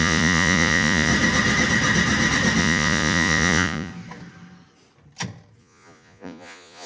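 Starter cranking the turbocharged 5.3-litre L33 V8 of an SN95 Mustang, with a steady whine, for about four seconds without the engine catching; it winds down and a few sharp clicks follow. The owner suspects the ignition coils are plugged in wrong.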